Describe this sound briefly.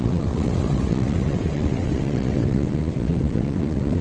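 Ocean surf breaking on a sand beach: a steady, low rumble of waves with no single crash standing out.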